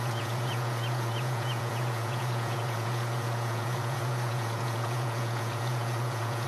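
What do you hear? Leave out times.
Lake fountain's water jet splashing as a steady rushing hiss over a steady low hum.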